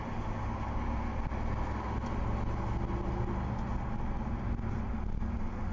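Car driving at about 55–60 km/h, heard from inside the cabin: a steady low rumble of engine and tyre-on-road noise.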